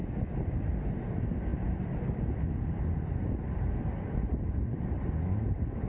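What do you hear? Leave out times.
Wind buffeting the microphone while riding, a steady low rumble with no let-up.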